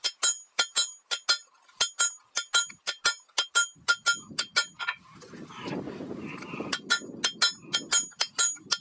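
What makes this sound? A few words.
hammer on anvil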